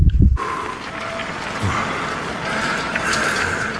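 A brief gust of wind buffeting the microphone, then a film soundtrack's steady night-time background hiss with a faint high hum.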